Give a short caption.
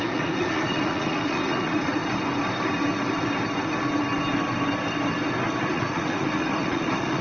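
A 10-horsepower metal lathe taking a heavy roughing cut on the cast flange of a Volvo portal-axle stub axle: a steady cutting and machine noise with a constant low hum under it, holding even throughout.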